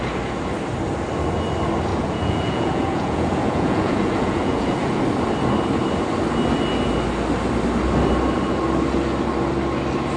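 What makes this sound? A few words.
funicular tram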